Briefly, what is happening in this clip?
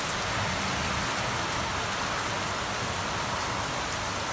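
Heavy rain falling steadily on garden shrubs and lawn: an even hiss with scattered sharp drop ticks.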